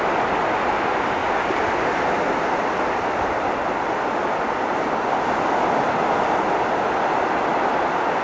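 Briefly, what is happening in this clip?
Sea surf breaking and washing onto the shore, heard as a steady, even rush with no separate crashes standing out.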